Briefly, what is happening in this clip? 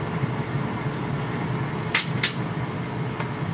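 Steady hum of an air fryer's fan running as it preheats. A few sharp clinks of a metal fork on a ceramic plate.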